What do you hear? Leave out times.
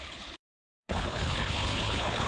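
Tractor diesel engines running hard under heavy load, pulling a loaded sugarcane trolley stuck in mud; a steady, loud low drone.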